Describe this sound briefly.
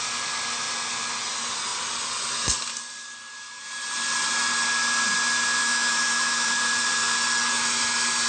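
Hair dryer blowing steadily with a constant whine, drying a Persian cat after its bath.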